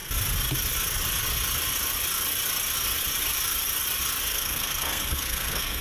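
Wind blowing across the microphone: a steady rushing hiss with irregular low buffeting, starting suddenly just after the start.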